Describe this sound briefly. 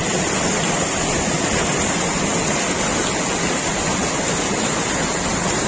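Mountain stream rushing over boulders: a steady, unbroken rush of white water.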